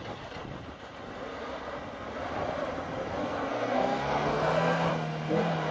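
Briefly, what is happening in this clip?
Suzuki Swift's engine pulling the car up a grass slope, growing louder as it comes near.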